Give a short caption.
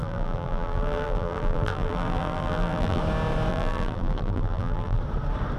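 Dodge Neon race car's four-cylinder engine at racing speed, heard from inside the cabin. The engine note climbs under acceleration and drops back again several times, over heavy road and wind rumble.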